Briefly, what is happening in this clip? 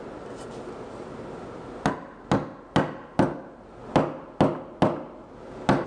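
Eight sharp hammer knocks on wood, driving the turned spindles of a wooden chair back into their holes in the seat.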